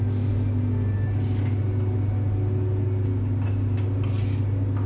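A steady low hum, with a few brief soft rustling or handling sounds over it.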